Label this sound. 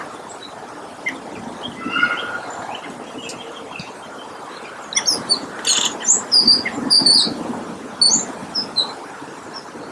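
songbird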